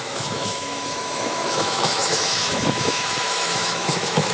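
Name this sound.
vacuum cleaner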